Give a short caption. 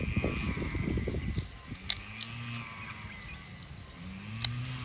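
Shrimp being rinsed and peeled by hand in a metal basin of water, with small splashes and clicks of the shells.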